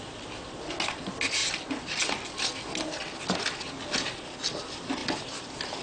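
A dog licking kittens clean: irregular wet tongue smacks and clicks, with small paws scrabbling on the cardboard of the box.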